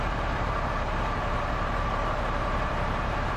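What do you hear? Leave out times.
MMZ common-rail diesel engine of an MTZ/Belarus tractor idling steadily at about 700 rpm. A steady whine sits over the engine's running noise.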